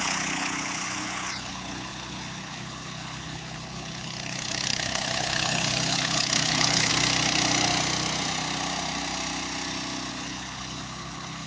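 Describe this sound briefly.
Engine of a homemade articulated mini tractor running as it pushes snow with its angled front blade, swelling and easing as it drives about.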